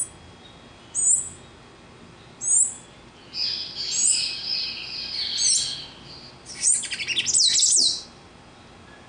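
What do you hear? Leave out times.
Palm tanager fledgling begging.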